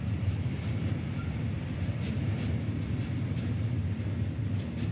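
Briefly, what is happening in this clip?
Eas high-sided open freight wagons rolling past, their steel wheels making a steady low rumble on the rails.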